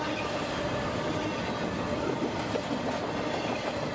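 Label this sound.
freight train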